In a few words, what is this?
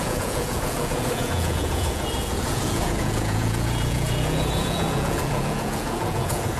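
vehicle engine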